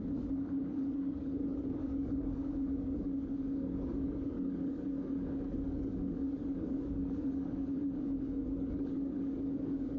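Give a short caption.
Yamaha VX110 WaveRunner's engine running steadily under way, a loud drone holding one pitch throughout.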